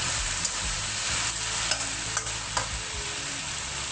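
Eggplant chunks and chicken sizzling in a hot stainless steel wok as they are stir-fried. A steady frying hiss runs throughout, and a metal spatula scrapes and clicks against the pan several times.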